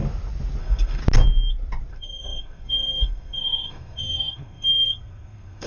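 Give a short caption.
A sharp knock as the cab door shuts.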